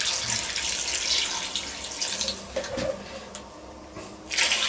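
Vegetable broth poured in a steady stream from a jug into a stainless steel cauldron of browned meat and vegetables, splashing onto the food. The pour falters about four seconds in and picks up again briefly near the end.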